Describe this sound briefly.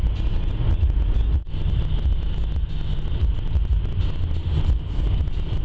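Car interior noise at motorway speed: a loud, steady low rumble of tyres, engine and wind heard inside the cabin.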